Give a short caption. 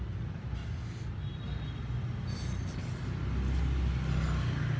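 Road traffic rumbling steadily.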